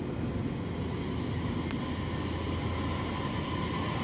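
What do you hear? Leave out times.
Electric suburban train pulling out of a station.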